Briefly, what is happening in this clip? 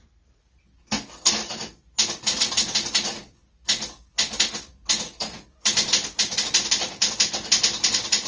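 A portable typewriter being typed on. A few scattered keystrokes come first.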